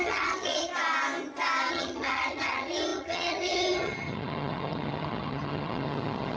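A group of young children singing together, ending about halfway through; then a steady traffic-like street noise takes over.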